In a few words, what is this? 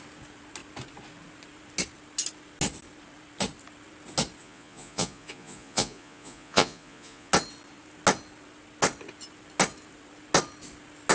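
hammer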